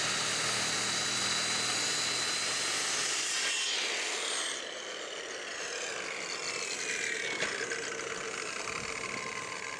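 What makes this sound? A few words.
circular saw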